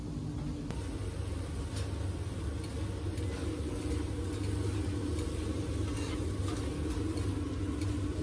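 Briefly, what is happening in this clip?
Food sizzling on a flat-top griddle over a steady low rumble, with scattered clicks and knocks of kitchen work.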